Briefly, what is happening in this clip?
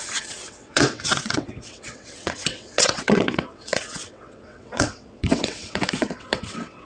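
2021 Bowman baseball cards being flicked and slid one by one off a hand-held stack, a run of irregular sharp clicks and short swishes of card stock rubbing on card stock.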